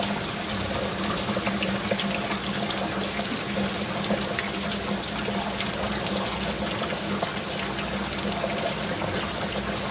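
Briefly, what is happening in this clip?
Heavy rain falling, a steady hiss of water with many small drops pattering, over a steady low hum.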